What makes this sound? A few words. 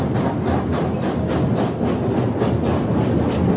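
steam locomotive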